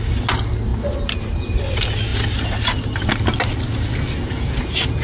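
Scattered light clicks and knocks, about one a second, from a string of PVC well pipe and its steel clamp and bars as the pipe is eased down the borehole, over a low steady hum.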